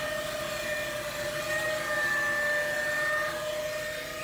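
Tractor-driven Fendt Tigo loader wagon machinery running steadily, a continuous drone with a high whine.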